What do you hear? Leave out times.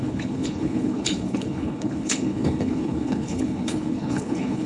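Close-miked chewing and wet mouth sounds of a person eating a falafel taco in a soft tortilla with tzatziki, with scattered smacks and clicks over a steady low background hum.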